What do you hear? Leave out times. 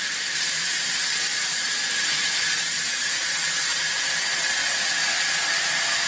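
Log band saw running and sawing lengthwise through a log: a steady hiss with a constant high whine, unbroken throughout.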